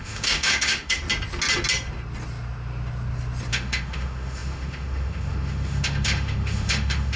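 Hand tap in a tap wrench cutting the half-inch left-hand fine pedal threads of an old steel bicycle crank arm. It gives a run of sharp metallic clicks and creaks about half a second in, then a few lighter clicks as the tap is worked back out, over a low steady hum. The tap is clearing rust and cutting chips from rough threads.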